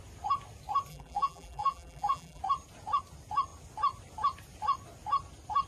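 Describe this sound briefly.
White-breasted waterhen calling a monotonous 'ruak-ruak'.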